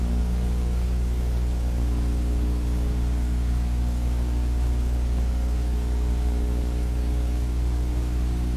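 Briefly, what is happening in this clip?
Steady low electrical hum with a stack of evenly spaced overtones, under a faint even hiss and nothing else: the empty sound track of a film transfer with no recorded game sound.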